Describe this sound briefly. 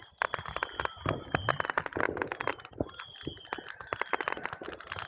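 Fireworks going off: rapid pops and bangs throughout, with a high steady whistle sounding over them several times.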